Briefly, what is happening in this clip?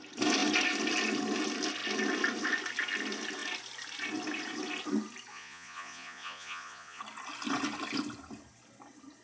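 American Standard Plebe toilet flushing.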